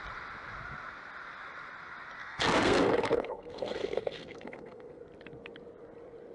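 Water rushing at the slide's exit, then a loud splash about two and a half seconds in as the GoPro plunges into the splash pool. After it come muffled underwater gurgling, a few bubble pops and a steady low hum.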